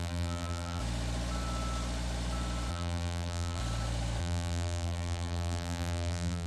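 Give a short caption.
Truck-mounted forklift's engine running steadily, shifting pitch a couple of times.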